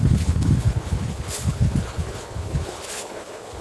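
Wind buffeting the microphone in uneven low rumbling gusts, dying down about three seconds in, with faint rustling.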